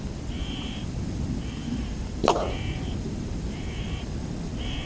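Crows calling, short harsh calls at about one a second. A single sharp crack of an air-rifle shot comes about two and a half seconds in.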